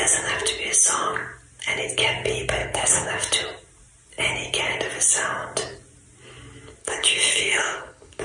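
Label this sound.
whispering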